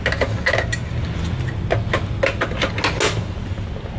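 Hard plastic case of a compact label printer being handled: a scatter of short clicks and knocks as it is turned over and moved, the loudest knock about three seconds in.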